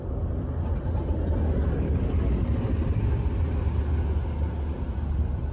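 A bus passing close by, its engine rumble and road noise swelling in the middle and then easing off as it pulls away, over city street traffic.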